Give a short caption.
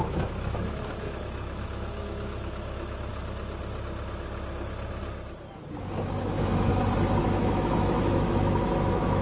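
JCB 3DX backhoe loader's diesel engine running under load.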